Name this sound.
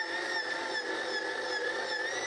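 electric motor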